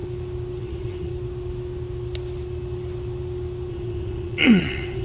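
Steady background hum holding one unchanging tone, with a faint click a little before the midpoint and a short, falling groan from a man about four and a half seconds in.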